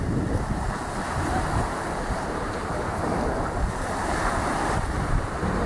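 Small waves washing up on a sandy beach, with gusty wind buffeting the microphone. A faint low steady hum joins about five and a half seconds in.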